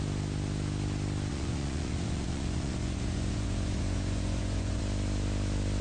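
A steady low hum with a faint hiss, unchanging in pitch and level.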